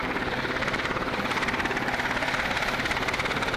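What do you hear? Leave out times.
A Sea King rescue helicopter's rotors and engines running steadily overhead, heard over the engine drone and the wind-and-water rush of an open inshore lifeboat in choppy sea.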